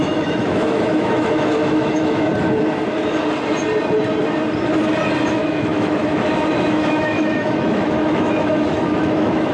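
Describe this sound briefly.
Intermodal freight train's flatcars carrying semi-trailers rolling past at steady speed: continuous wheel-on-rail rumble and clatter with a steady humming tone over it.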